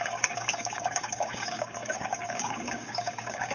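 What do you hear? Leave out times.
Water running and splashing steadily into the aquaponics fish tank. Wavering animal calls sound in the background throughout.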